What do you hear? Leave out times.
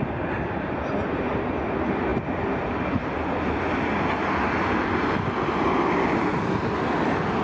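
Airbus A320-214 jet engines (CFM56-5B) at takeoff power during the takeoff roll.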